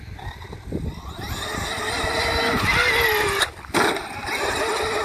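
Traxxas X-Maxx RC monster truck's electric motor and drivetrain whining under throttle, growing louder as the truck speeds up. The whine breaks off briefly and a sharp knock follows near the four-second mark, then the whine resumes.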